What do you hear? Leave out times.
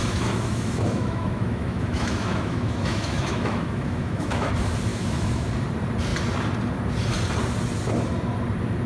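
LEONHARDT AG2 filling machine running as it doses strawberry compote into plastic cups: a steady low mechanical hum.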